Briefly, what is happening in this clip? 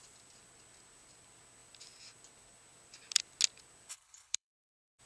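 A handful of sharp clicks and light rustles in a quiet room.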